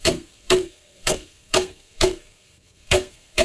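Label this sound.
machete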